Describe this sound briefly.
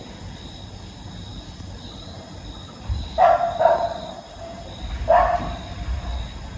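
A small dog barking.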